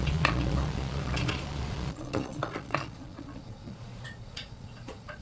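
A steady low rumble that drops away about two seconds in, leaving a quiet room with scattered light clicks and clinks at irregular intervals.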